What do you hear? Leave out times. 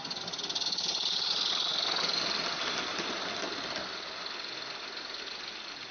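A 16mm-scale live-steam garden railway locomotive running past close by.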